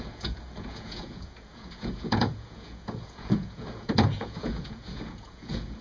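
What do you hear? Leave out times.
Home-made aluminium and stainless pop-up kayak sail being lowered and wrapped around its mast: scattered knocks, rattles and cloth rustling.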